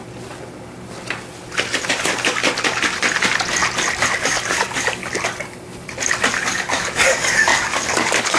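A glass mason jar with a plastic lid, holding oil-and-vinegar tomato dressing, shaken hard and fast, the liquid sloshing and rattling in quick strokes to emulsify the dressing. The shaking starts about two seconds in and pauses briefly about three seconds before the end.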